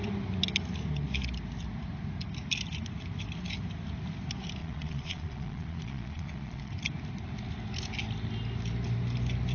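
Plastic Transformers Megatron toy robot being transformed by hand: scattered small clicks and rattles as its plastic parts and joints are pressed and turned, over a steady low rumble in the background.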